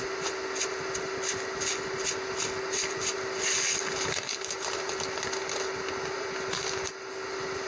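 Furikake shaken from its packet onto a bowl of rice: quick light rattles of the dry granules in the bag, about two to three shakes a second, then a crinkle of the packet about three and a half seconds in and a few softer taps, with one sharp click near the end.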